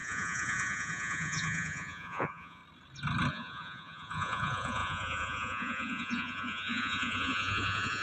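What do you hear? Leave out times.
Bull Power farm tractor's diesel engine running under load as it pulls a tine cultivator through dry soil.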